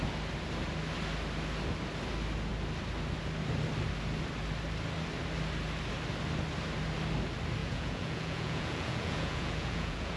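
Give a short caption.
Ferry's propeller wash churning in the wake behind the stern, over a steady low engine drone and wind buffeting the microphone.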